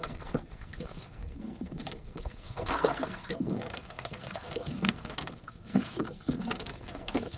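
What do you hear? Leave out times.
Irregular light clicks and rattles of a wire-mesh fish trap being handled as wet fish are pulled out through it by hand, with a little water dripping.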